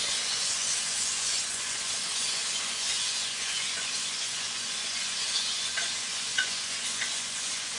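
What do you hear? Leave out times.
Raw chicken breast cubes sizzling in hot oil and ginger-garlic paste in a nonstick pan, stirred with a wooden spatula. A steady frying hiss.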